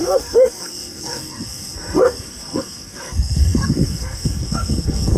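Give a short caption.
Dogs barking in short, scattered barks.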